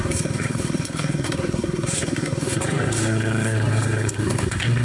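Scissors snipping through fried batagor pieces into a bowl: a series of sharp snips. Under them a steady engine hum grows louder about three seconds in.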